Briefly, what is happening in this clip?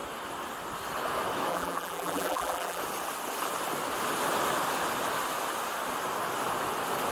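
Small sea waves breaking and washing up a sandy beach around wooden groyne posts. The surf rises and falls in several swells.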